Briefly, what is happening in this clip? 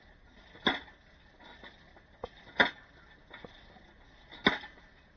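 Hydraulic post driver's drop hammer striking a wooden fence post to drive it into the ground.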